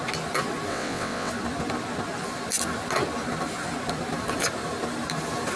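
Seven short clicks and rustles over a faint steady background noise, the loudest about half a second in.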